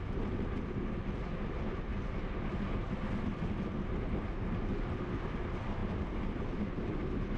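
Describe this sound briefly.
Steady riding noise of a bicycle moving along a paved bike lane: even wind rush on the microphone over a low tyre rumble, unchanging throughout.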